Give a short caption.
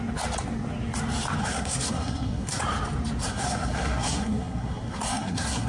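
Cardboard watch packaging being handled and opened by hand: light rubbing and scraping with scattered small clicks and taps.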